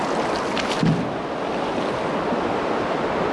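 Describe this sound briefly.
River water rushing steadily over a shallow, rippled stretch.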